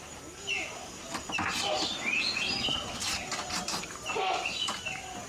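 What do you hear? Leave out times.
Chickens clucking with small birds chirping and trilling, and a few sharp knocks.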